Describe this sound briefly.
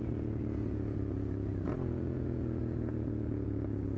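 Yamaha FZ-07's parallel-twin engine through a Leo Vince full exhaust while riding, very loud. The revs climb and fall through the gears.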